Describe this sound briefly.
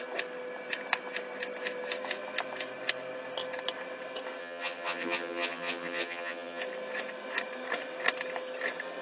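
Kitchen knife slicing a raw peeled potato on a cutting board.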